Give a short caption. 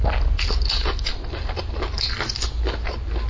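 Close-miked eating: a person biting and chewing crunchy raw green chili peppers with rice, with many irregular crunches.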